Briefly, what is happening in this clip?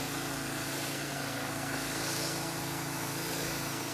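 Pressure washer running steadily.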